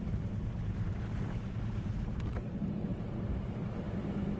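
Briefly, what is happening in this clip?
Ford F-150 pickup driving slowly along a muddy dirt track: a steady low rumble of engine and tyres, with wind buffeting the outside-mounted camera microphone.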